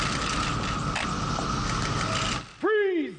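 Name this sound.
camera shutter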